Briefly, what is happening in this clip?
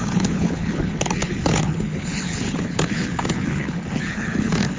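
Trials motorcycle engine running at low revs as it is ridden slowly over rocks, with scattered sharp knocks and scrapes of tyres and bike on rock.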